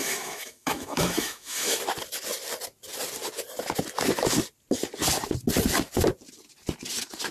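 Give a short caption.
Cardboard shipping box being opened and handled by hand: flaps rustling and scraping.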